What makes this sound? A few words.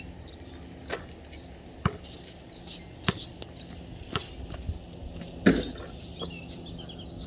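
basketball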